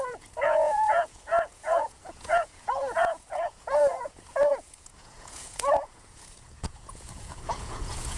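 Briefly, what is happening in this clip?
Three beagles baying on a scent trail, a rapid run of short, overlapping yelps and bawls from several dogs at once.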